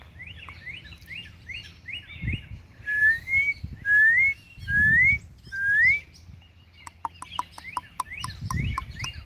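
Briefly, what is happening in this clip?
Songbirds singing.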